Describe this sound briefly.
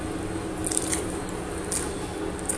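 Close-up eating sounds of a person chewing rice and curry eaten by hand: wet, squishy mouth sounds with scattered small sharp clicks, over a steady low hum.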